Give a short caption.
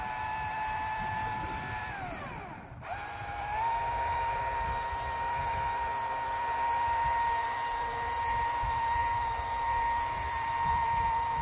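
A power tool's motor running at a steady high speed, with one clear whining pitch.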